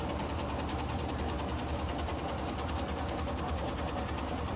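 Metal lathe running steadily, spinning a Mazda rotary engine rotor in its chuck while the tool takes a light facing pass across the rotor's side to clearance it. A constant machine hum.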